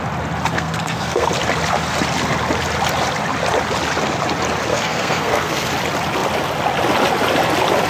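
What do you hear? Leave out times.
Shallow creek running over stones, with a dog splashing as it wades through the water.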